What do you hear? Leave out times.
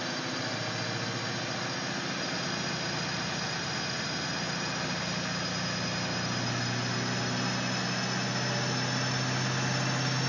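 2010 Chevrolet Camaro engine running on a chassis dyno.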